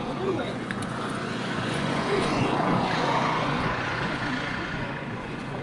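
A vehicle passing on the road, its noise swelling to a peak about three seconds in and then fading away.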